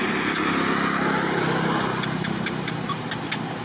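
A motor vehicle passing by, its engine swelling to a peak about a second in and fading away by the middle.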